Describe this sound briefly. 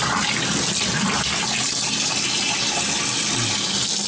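Water running steadily from a hose into the wash tub of a portable twin-tub washing machine.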